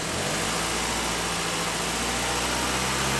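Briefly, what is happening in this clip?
Car engine running just after starting, held at a raised idle whose speed shifts up and down in steps several times.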